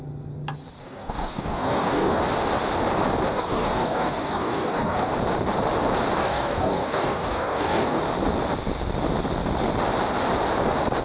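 Compressed-air blow gun blowing a long continuous blast of air into a motorcycle carburetor body, clearing out tapping chips and dirt from the air-screw port. A loud steady hiss that starts abruptly about half a second in.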